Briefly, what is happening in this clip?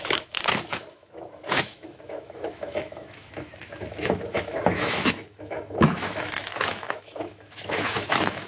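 Bubble wrap crinkling and crackling on the handle of a hydraulic scissor lift table cart, with several sharp knocks and clanks from the cart as its foot pump is worked to raise the table.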